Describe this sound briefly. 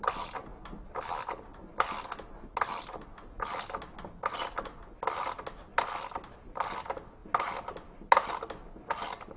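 Hand ratchet wrench turning a bolt.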